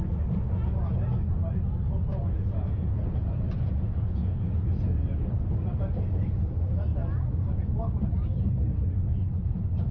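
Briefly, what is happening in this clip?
Steady low rumble of the Brienz Rothorn Bahn rack-railway train in motion, heard from inside a passenger carriage, with passengers' voices chattering over it.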